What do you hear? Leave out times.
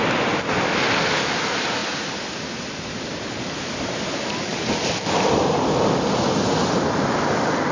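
Ocean surf breaking and washing up a sandy beach.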